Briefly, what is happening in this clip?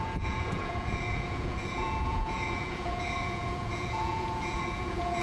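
Amtrak diesel locomotive pulling into the station, its engine a low steady rumble.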